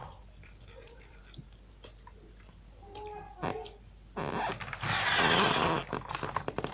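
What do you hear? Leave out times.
Handling noise close to the microphone.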